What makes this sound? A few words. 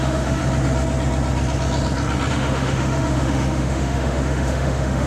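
diesel locomotive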